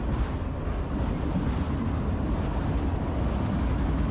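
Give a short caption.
Autorack cars of a freight train rolling past at track speed: a loud, steady rumble and rattle of steel wheels on the rails.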